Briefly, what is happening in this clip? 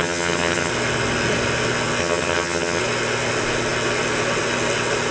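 Steady low hum with an even hiss and no separate events: the background noise of a small exam room with electrical equipment running.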